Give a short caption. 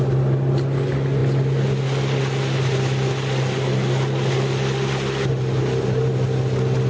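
Small open boat's outboard motor running under way.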